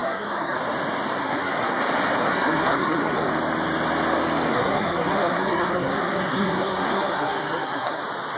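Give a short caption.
Street traffic noise, a steady rushing hiss.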